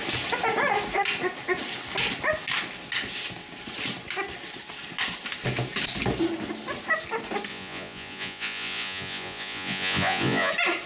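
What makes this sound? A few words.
puppy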